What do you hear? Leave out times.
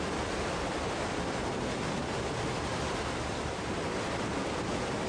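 Steady rushing noise of wind and sea water on a ferry at sea, with a low buffeting rumble underneath.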